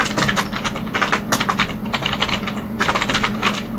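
Computer keyboard being typed on: a quick, irregular run of key clicks as a line of code is entered.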